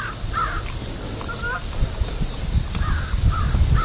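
Canada geese honking as they come in: a series of short calls about two a second, broken by a pause of a second or two partway through.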